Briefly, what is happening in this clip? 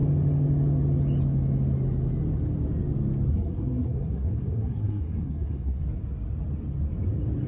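Bus engine and road rumble heard from inside the cabin of a moving coach: a steady engine note holds for most of the time.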